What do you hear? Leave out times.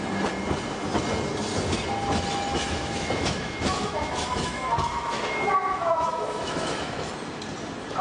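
A tram coming through rail switches.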